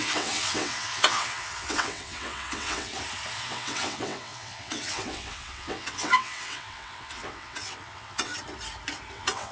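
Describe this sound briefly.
Chicken and potato pieces sizzling in spiced oil in a metal kadai while being stirred with a metal spatula that scrapes and clinks against the pan.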